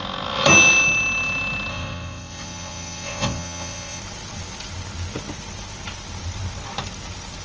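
Toaster oven's timer bell dings once about a second in, a bright ring that fades over a second or so. Then the shiitake caps, topped with squid shiokara and mayonnaise, sizzle with a soft high hiss and a few small crackles.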